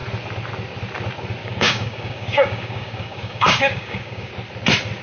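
Three sharp smacks of a stick striking a large snake on the ground, with short shouts between the blows.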